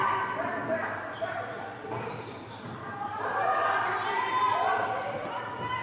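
Volleyball rally in an echoing sports hall: players' voices calling out, with a ball contact about one and a half seconds in.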